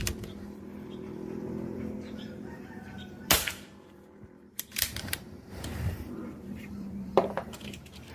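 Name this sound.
air rifle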